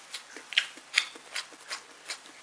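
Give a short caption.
A toddler chewing tangerine segments with his mouth open.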